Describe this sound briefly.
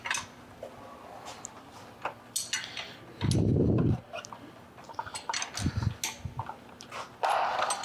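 Irregular metallic clinks and taps of tools and parts on a Porsche 993 air-cooled engine, with a few dull low thumps.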